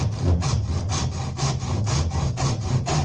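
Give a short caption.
Handsaw cutting through the timber of a wooden door frame with steady back-and-forth strokes.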